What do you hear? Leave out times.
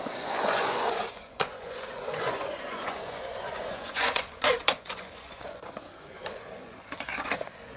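Skateboard wheels rolling on a concrete bowl, the rumble swelling and fading as the skater carves up and down the walls, broken by several sharp clacks of the board.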